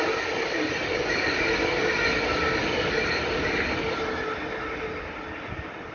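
DB Regio class 442 (Bombardier Talent 2) electric multiple unit passing close by, a steady rolling rumble with a whine over it, fading over the last couple of seconds as it moves away.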